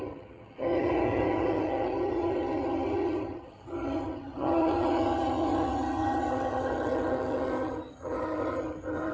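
Air horn of a BNSF GE ES44C4 locomotive leading a freight train, sounded for a grade crossing in long blasts broken by short gaps. It stops near the end as the locomotive reaches the crossing.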